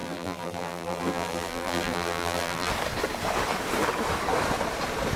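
Snow tube being towed up a tubing hill, its underside sliding over packed, groomed snow with a steady rushing noise, mixed with wind on the microphone.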